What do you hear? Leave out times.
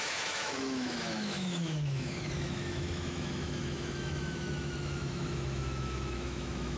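MV Agusta Brutale 1090RR's inline-four, with the dB killer fitted in its exhaust, running hard on a chassis dyno.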